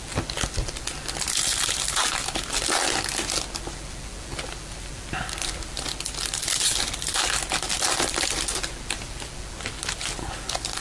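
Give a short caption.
Plastic-foil wrappers of Bowman baseball card packs being torn open and crinkled by hand.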